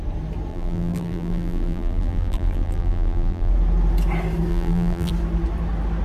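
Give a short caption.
Steady low hum of a motor vehicle's engine running, with a handful of light clicks of a spoon against a steel food jar.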